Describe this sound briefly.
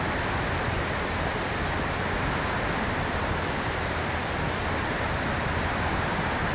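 Steady rushing wind noise on the tail camera of an RC electric airplane in flight, with the airplane's motor and propeller hum mixed into it.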